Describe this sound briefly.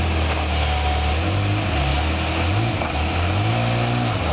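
Ferrari F355's V8 idling with repeated short throttle blips that raise the revs and let them fall back, as the car pulls away at low speed.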